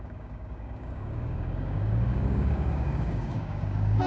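Scania articulated tipper lorry's diesel engine pulling away, its low rumble building and getting louder from about a second in. A short toot, like a horn, near the end.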